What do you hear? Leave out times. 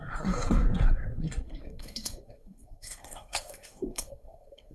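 Plastic dust bag crinkling and crackling as it is handled and worked off a rolled canvas.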